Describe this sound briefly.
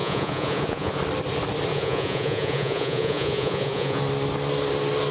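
Motorcycle engines running while riding along in a group, under heavy wind rush on the microphone; the engine pitch climbs gradually a couple of times as the bikes speed up.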